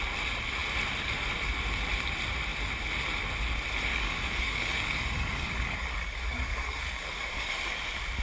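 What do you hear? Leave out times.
Steady rush of water along a Hobie 21SE catamaran's hulls as it sails through chop, under a constant low rumble of wind on the microphone.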